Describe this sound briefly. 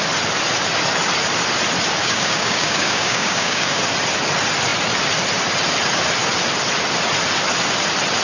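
Duduma Waterfall, a tall horsetail falls: a steady rush of falling water, even and unbroken throughout.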